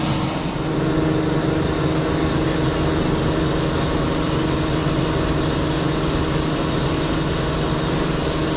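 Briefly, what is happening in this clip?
High-pressure sewer jetting running steadily: a continuous roar and hiss of the jetting nozzle working through the drain pipe, with a steady machine hum under it.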